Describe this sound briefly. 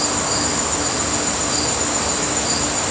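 Crickets singing at dusk: one holds a continuous high-pitched trill while another chirps in a steady, evenly spaced rhythm.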